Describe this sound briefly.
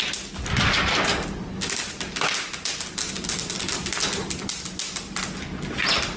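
Protective plastic film being peeled off a flat-screen TV's screen, crackling and crinkling in an irregular run of clicks.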